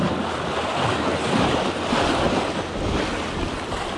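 Small waves washing and splashing against the boulders of a rock jetty, with wind buffeting the microphone.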